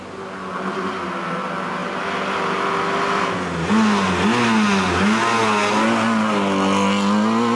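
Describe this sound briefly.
Peugeot 106 rally car's engine revving hard through bends, its pitch dipping and rising again and again as it changes gear and takes the corners.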